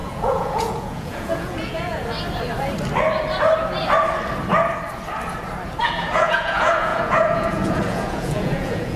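A dog barking repeatedly in short barks, in clusters about half a second apart, thickest through the middle of the stretch.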